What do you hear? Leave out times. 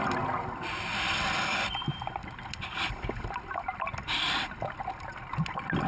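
Scuba diving regulator breathing underwater.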